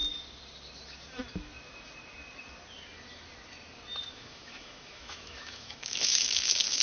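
Two soft thumps early on, then, from about two-thirds of the way in, a steady splashing gush as the cloudy rinse water from washed rice is poured out of a clay bowl onto the ground.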